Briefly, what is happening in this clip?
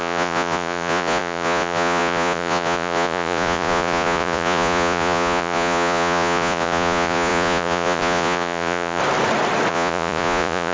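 Steady rushing of flowing water, even and unbroken throughout.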